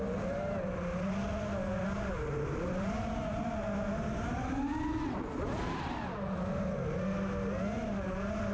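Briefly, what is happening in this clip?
Quadcopter drone's electric motors and propellers whining, the pitch rising and falling constantly with the throttle as it banks and dives, over a low rumble of rushing air.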